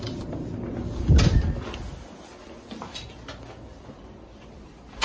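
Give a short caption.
Footsteps and rustling of a jacket against a handheld phone, with several knocks and thumps of a building door being opened and closed.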